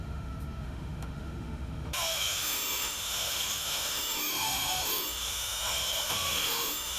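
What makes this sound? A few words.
drill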